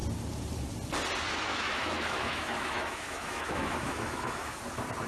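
Close lightning strike: a sharp thunderclap crack about half a second in, then crackling, rolling thunder that cuts off suddenly near the end. Under it, steady rain and a low rumble.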